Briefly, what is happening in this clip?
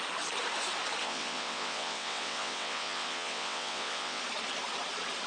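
A shallow rocky stream flowing, a steady rushing of water.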